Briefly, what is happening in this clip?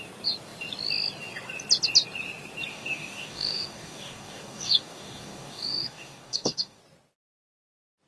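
Birds calling again and again, short whistled notes and quick trills, over a thin steady high tone.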